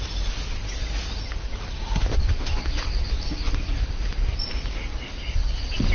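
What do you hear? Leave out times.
Outdoor rural ambience: a few short bird chirps over a steady high whine.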